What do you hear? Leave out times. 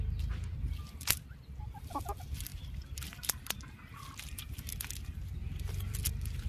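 Hands working fish out of a wet nylon cast net: rustling with scattered sharp clicks and snaps, over a steady low rumble.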